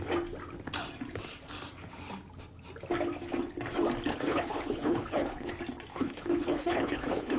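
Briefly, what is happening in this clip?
Water gushing and splashing from a broken tap, coming in uneven surges, with a steady low tone underneath.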